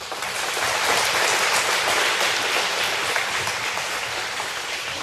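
An audience of schoolchildren applauding: the clapping swells quickly, holds, then thins out toward the end.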